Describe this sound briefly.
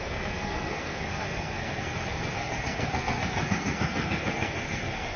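Freight train of covered hopper wagons rolling past, wheels rumbling and clattering steadily on the rails.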